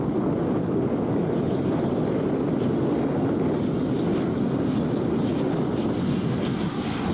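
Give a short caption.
F-15 Eagle twin-turbofan jet fighter on landing approach with gear down, a loud steady jet rush.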